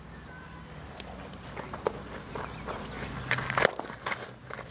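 Footsteps and shuffling on a dirt softball infield, with a few sharp knocks, the loudest just before four seconds in. A steady low hum runs underneath.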